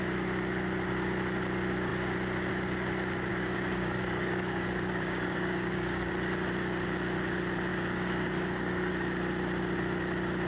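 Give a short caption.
Motorcycle engine and exhaust running at a steady cruise, holding one even pitch throughout, with wind rushing over the microphone.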